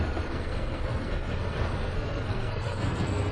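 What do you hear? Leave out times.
Truck engine running with a steady low rumble.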